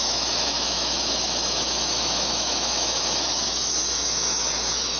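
Oxy-acetylene gas welding torch with a number 3 tip burning a steady hissing flame, turned up high to heat thick metal.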